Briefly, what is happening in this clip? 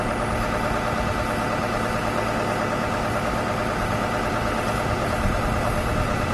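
Orion VII city bus idling steadily while standing still.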